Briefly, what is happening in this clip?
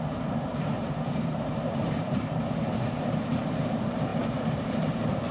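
ChME3 diesel shunting locomotive passing light engine.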